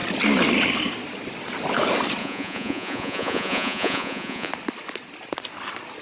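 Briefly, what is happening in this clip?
A person wading through waist-deep floodwater.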